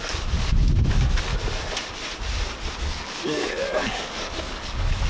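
A sheepskin wash mitt scrubbing the wet underside of a car bonnet, a rubbing swish made of quick back-and-forth strokes. A low rumble comes in about half a second in and again near the end.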